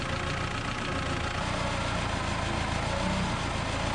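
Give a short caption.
Bulldozer's diesel engine running steadily with a steady high whine over it, in several clips joined together.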